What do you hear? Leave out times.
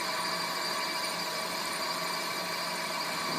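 Metal lathe running, turning a large metal disc while the tool cuts across its face: a steady machine hum with several steady whining tones.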